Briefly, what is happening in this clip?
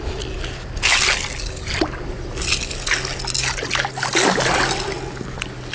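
Hooked pike thrashing at the surface beside the boat while being played on the line, water slopping and splashing.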